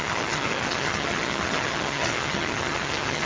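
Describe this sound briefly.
Steady rainfall, a dense even hiss with many small drop ticks in it; no thunder is heard.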